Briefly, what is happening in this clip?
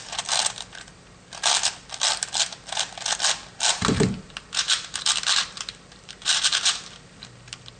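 Plastic ShenShou speedcube layers being turned very fast in bursts of rapid clicking and rattling, with short pauses between bursts.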